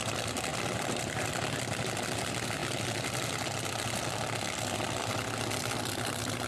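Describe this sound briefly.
Supercharged, nitromethane-burning fuel altered drag car engines running steadily at idle, loud throughout.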